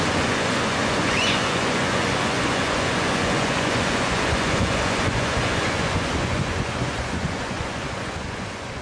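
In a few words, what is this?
river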